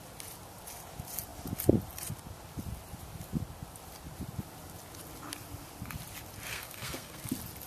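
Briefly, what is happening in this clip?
Knife cutting and scraping along a lamb's shoulder blade to bone it out on a plastic cutting board.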